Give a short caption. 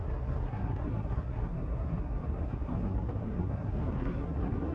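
Wind buffeting the microphone of a moving electric bike, a steady loud low rumble.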